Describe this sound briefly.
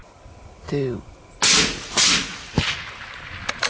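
Scoped hunting rifles fired at feral hogs.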